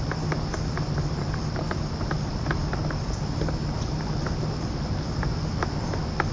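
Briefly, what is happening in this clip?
Insects chirring steadily on one high note over a low steady hum.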